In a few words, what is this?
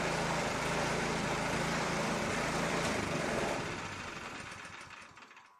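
snowblower engine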